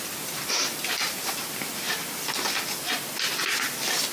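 Pages of a thick book being turned by hand: a scattered series of faint, short paper rustles and soft ticks, a few bunched together about three to four seconds in.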